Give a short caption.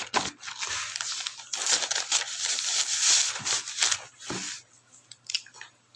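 Irregular rustling, crackling and knocking of a hand-held phone being handled and carried.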